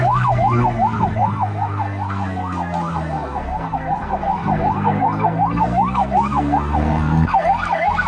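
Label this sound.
siren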